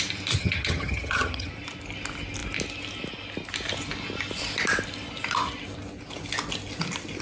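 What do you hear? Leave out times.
A Yorkshire terrier eating dry kibble from a bowl: faint, irregular crunching as it bites and chews the pellets, many sharp crunches at uneven intervals.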